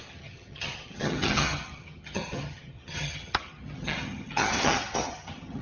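Irregular taps, clicks and scuffles from an Indian ringneck parakeet on its wire cage, its beak and feet knocking on a tablet screen, the perch and the cage bars. Some single sharp clicks come between longer rustling scrapes.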